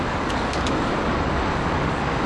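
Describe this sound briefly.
Steady road traffic noise from the Sydney Harbour Bridge deck below, heard from up on the steel arch.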